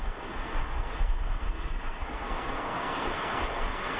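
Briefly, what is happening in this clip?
Jet airliners on final approach and landing: a continuous jet engine roar.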